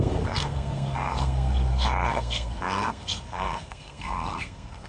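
Pomeranians barking: a run of about five short, high barks roughly a second apart, over a low rumble that fades out about halfway through.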